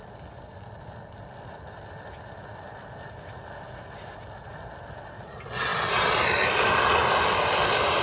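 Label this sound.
gas torch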